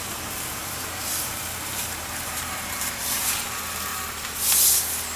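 Cabin sound of a 1962 Ford Fairlane on the move, its 200 cubic-inch straight-six running with a steady low hum over road noise. A brief loud hissing rush comes in about four seconds in, with a weaker one just after.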